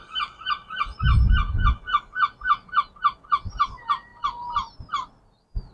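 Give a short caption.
Gull calling.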